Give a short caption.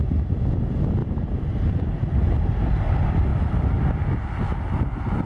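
Boeing 737-900ER's CFM56 jet engines at takeoff thrust as the airliner rolls down the runway, largely buried under heavy wind rumble on the microphone.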